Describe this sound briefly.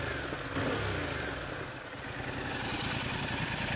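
Yamaha MT-07's 689 cc parallel-twin engine with its stock exhaust, running at idle and revved several times. The revs rise and fall back to idle with each blip of the throttle.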